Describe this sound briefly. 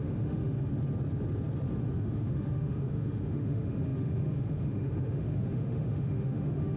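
Cabin noise of an Embraer 190 jet climbing after takeoff: a steady low rumble of airflow and its two underwing GE CF34-10E turbofan engines, with faint steady whining tones above it.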